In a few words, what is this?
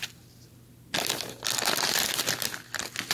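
food wrapper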